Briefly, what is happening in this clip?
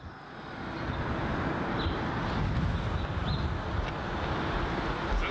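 City street traffic.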